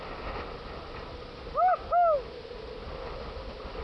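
A bird calling twice in quick succession: two short hooting notes, each rising then falling in pitch, about two seconds in, over faint wind hiss.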